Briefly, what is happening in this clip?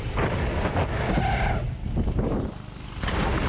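Mountain bike run-in filmed on a helmet or chest camera.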